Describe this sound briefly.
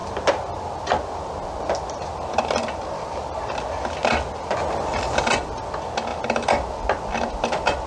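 Pocket knife blade paring small shavings off an Osage orange bow stave around a knot.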